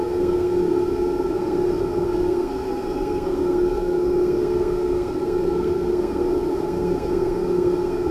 CPU Motor 1
Recorder with Korg contact just like previous reording, but from a different perspective and placing on the CPU.
cm300, korg